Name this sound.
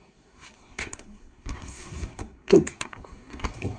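handling noise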